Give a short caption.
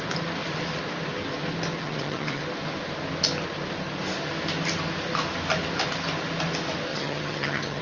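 Close-up mouth sounds of a person eating raw vegetables with the hands: chewing with scattered crisp clicks and crunches. A steady low hum runs underneath.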